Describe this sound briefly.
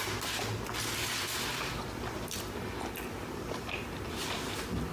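Close-up chewing and biting of food.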